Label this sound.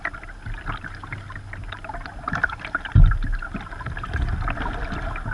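kayak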